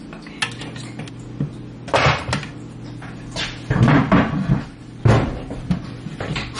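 Scattered knocks and clatters of kitchen things being handled: a spatula set down by the frying pan, then a wooden chair and a bowl moved, with a sharp knock about five seconds in. A low steady hum runs underneath.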